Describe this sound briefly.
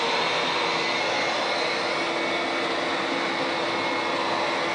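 Bissell upright carpet cleaner running as it is pushed across a carpet: a steady motor whine over a constant suction hiss as it draws up dirt and dog hair.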